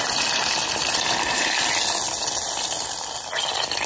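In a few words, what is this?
deep frying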